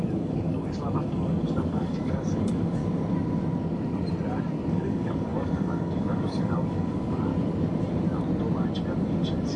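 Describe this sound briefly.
Steady cabin roar of a jet airliner climbing after takeoff: engine and airflow noise heard from inside the cabin, with faint passenger voices over it.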